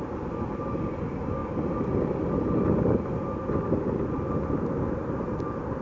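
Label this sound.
jet engine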